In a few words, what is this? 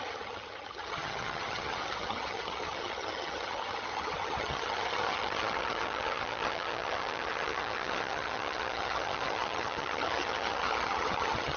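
water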